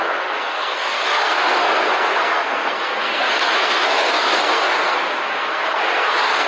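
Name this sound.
lake waves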